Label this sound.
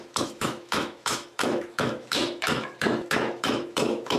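woodworking tools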